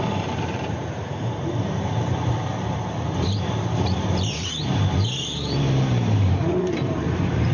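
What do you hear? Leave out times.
Engines of tube-frame off-road racing buggies running and being revved up and down repeatedly.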